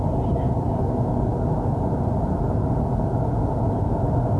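Santiago Metro Line 3 train running between stations, heard from inside the car as a steady low rumble.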